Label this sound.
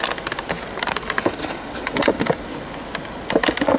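clicks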